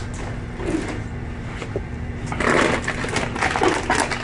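Clear plastic bags crinkling and rustling as hands dig through the plastic liner of a shipping box, loudest a little after two seconds in.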